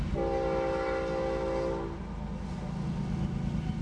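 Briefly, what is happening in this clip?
Diesel locomotive air horns sounding a series of blasts, some long and some short, over the steady rumble of the locomotive's diesel engine.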